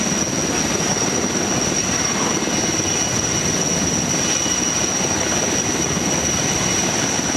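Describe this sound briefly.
Helicopter flying in, heard from inside a parked vehicle as a steady drone with a thin, steady high whine above it.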